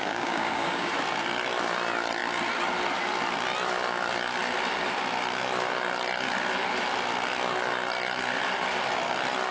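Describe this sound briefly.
Motorcycle engines running hard as they circle the wooden wall of a well-of-death drum. The engine note wavers up and down continuously and stays loud.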